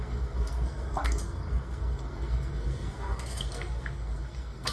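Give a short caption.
Bath water in a plastic tub dripping and lapping as a baby monkey swims through it, over a low steady rush of water. A few sharp plinking drips stand out.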